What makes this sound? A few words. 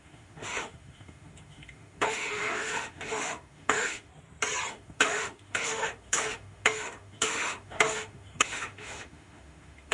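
spatula and pan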